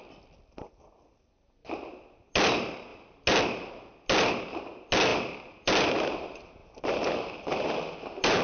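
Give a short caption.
Pistol shots fired in quick pairs and short strings, about thirty in all.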